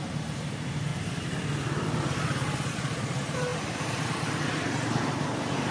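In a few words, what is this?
vehicle engine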